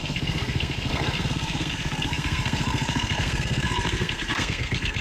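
Motorcycle engine running with a rapid, even putter that grows a little louder and then fades toward the end. A single sharp knock comes about four and a half seconds in.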